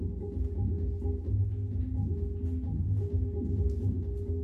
berlin, paul-lincke-ufer: hardwax - the city, the country & me: hardwax record store
the city, the country & me: march 10, 2011
Berlin, Germany, 10 March, 18:04